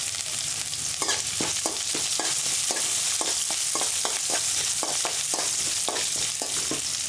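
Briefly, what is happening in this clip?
Chopped ginger and garlic sizzling in hot oil with mustard seeds and lentils in an aluminium kadai.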